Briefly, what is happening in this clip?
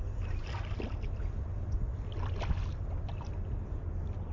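Steady low rumble of wind buffeting the microphone, with a few faint clicks scattered through it.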